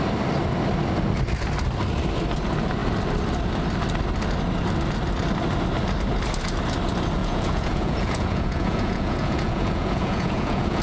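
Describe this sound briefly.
Boeing 767-200 heard from inside the cabin during the landing roll: a steady, loud roar of engines, airflow and wheels on the runway.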